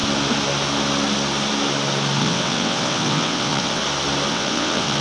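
Electric fan running steadily: an even airy hiss over a constant low motor hum.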